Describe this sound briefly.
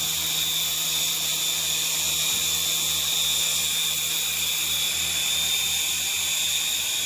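Mini radio-controlled helicopter's electric rotor motors whining steadily at a high pitch over a low hum.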